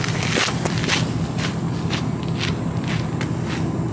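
Footsteps on gravel, about two a second and unevenly spaced, the loudest about half a second in.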